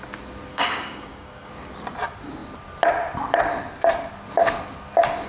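Chef's knife slicing through grilled chicken thighs and knocking on a plastic cutting board. One cut comes about a second in, then a run of cuts about two a second through the second half.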